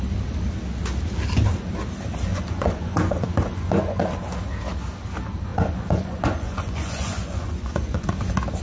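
Small plastic toy pieces being handled and set down by hand: a series of light, sharp clicks and taps in short clusters, over a low steady room hum.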